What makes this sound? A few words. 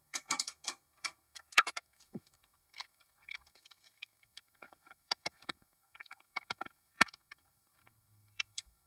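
headlight parts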